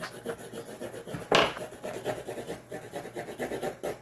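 Colored pencil scribbling quickly back and forth on paper, shading with the pencil tilted on its side, a run of short scratchy strokes. One louder knock about one and a half seconds in.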